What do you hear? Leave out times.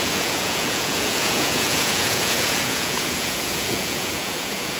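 Small sea waves breaking and washing up over a sandy shore.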